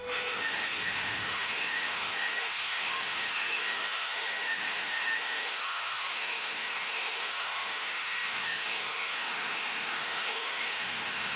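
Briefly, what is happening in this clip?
Bench grinder wheel spinning with a steel motorcycle muffler shell pressed against it: a loud, steady hiss of metal being worked on the wheel.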